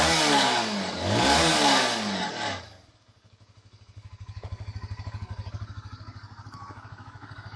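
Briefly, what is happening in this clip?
Honda CBR150R's single-cylinder engine idling and being revved in a series of throttle blips.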